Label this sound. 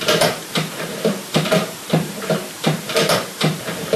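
Blu-ray player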